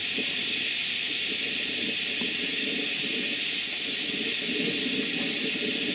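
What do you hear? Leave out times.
Stuart Major Beam model steam engine running on steam, heard as a steady soft hiss of escaping steam. The exhaust beat is barely audible because the engine runs so precisely and quietly.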